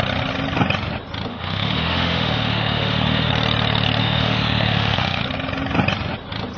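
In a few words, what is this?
tractor engine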